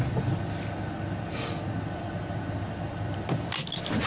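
Motorboat engine idling with a low, steady hum, the gear just taken out into neutral. A sharp click sounds near the end.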